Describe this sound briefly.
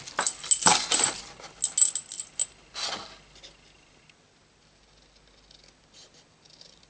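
Cardstock being handled, lifted and folded by hand.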